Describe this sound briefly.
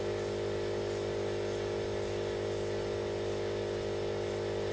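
Motor of the spray-painting equipment running with a loud, steady hum that does not change.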